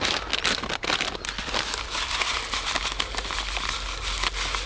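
Foil packet of fluoro bread-crumb groundbait additive crinkling and rustling in the hands as crumbs are shaken out of it into a bucket of groundbait, with many small dense crackles.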